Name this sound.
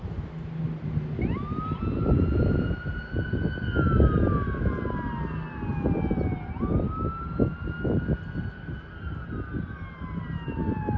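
siren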